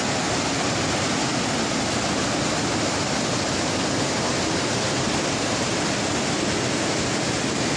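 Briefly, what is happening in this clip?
Waterfall plunging into a rock pool: a steady rushing of falling water.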